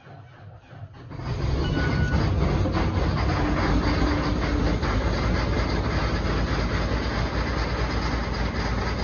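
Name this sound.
combine harvester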